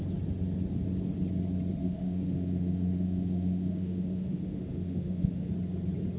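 Steady low engine drone of a combine harvester working a rice field, an even hum with no change in pitch, and a single short click about five seconds in.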